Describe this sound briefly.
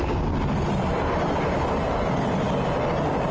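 VIA Rail passenger train passing close by at speed. The noise builds as the locomotive approaches.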